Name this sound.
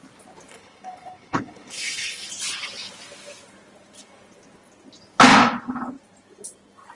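thump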